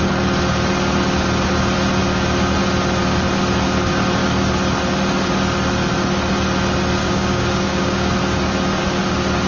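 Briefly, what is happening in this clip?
Mud Buddy HDR 40 EFI surface-drive mud motor running at speed on a boat, with a steady engine note over a rushing hiss.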